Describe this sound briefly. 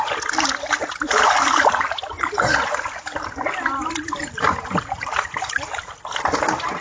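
Muddy shallow water splashing and trickling as a hand gropes through the mud and live walking catfish (deshi magur) wriggle at the surface, with small wet slaps every so often and a few louder splashes.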